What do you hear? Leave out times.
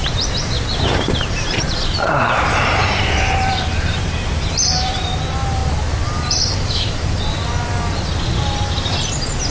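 Garden birds chirping with short, high, repeated calls over a steady low hum and scattered small clicks.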